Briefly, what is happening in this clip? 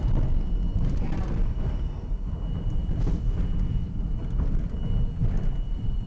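R42 subway car heard from inside while running on the track: a loud steady rumble of wheels on rail, with repeated clacks and rattles from the car and rail joints and a thin high whine over it.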